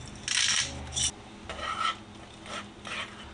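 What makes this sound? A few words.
frying pan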